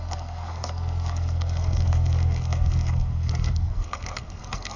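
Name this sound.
clicks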